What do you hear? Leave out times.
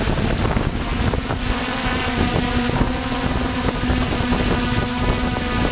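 Onboard sound of a DJI Flame Wheel multirotor's brushless motors and propellers: a loud, steady, pitched hum.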